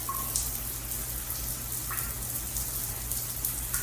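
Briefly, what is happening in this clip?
Shower water running: a steady hiss of falling water on tile, with a few faint short plinks of drips and a low steady hum underneath.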